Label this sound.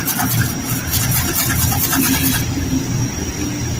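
paintbrush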